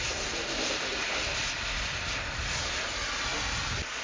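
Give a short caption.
Oxy-fuel cutting torch hissing steadily as it cuts through the steel of a steam locomotive's boiler.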